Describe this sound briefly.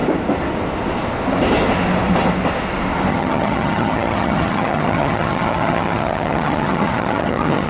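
Interior running sound of a Keikyu New 1000 series electric train: the VVVF inverter and traction motors whine in several tones that rise in pitch as the train accelerates. Later the wheels rumble steadily on the rails.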